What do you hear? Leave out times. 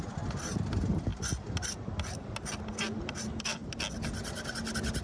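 Knife blade scraping and rubbing over a plastic cutting board in many quick, uneven strokes, with a faint steady low hum underneath.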